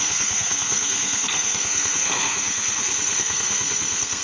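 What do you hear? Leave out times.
Engine-driven band sawmill running.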